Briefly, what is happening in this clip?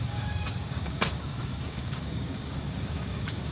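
Steady low rumbling background noise, with a few sharp clicks.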